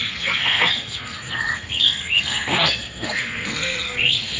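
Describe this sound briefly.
A flock of domestic geese calling: many short, overlapping honks and chattering calls.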